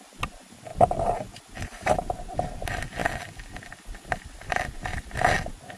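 Underwater noise during a spearfishing dive: irregular gurgling bursts of water movement, with scattered sharp clicks.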